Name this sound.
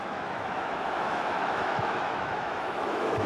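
outdoor ambience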